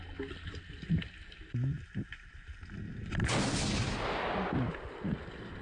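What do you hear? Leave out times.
Underwater sound of a hand pole spear being shot into a fish, recorded underwater.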